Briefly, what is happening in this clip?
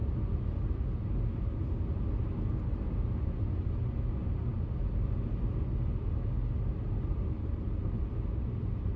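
Car driving at highway speed, heard from inside the cabin: steady tyre and road noise with a low rumble.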